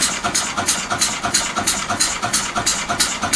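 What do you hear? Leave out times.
A 12 cm single-cylinder four-stroke model diesel engine running at a steady speed.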